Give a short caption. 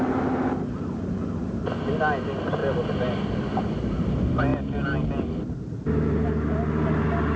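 Location sound under edited footage: indistinct voices over a steady engine-like hum.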